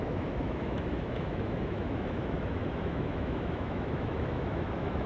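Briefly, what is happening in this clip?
Heavy rain falling steadily, a dense even hiss.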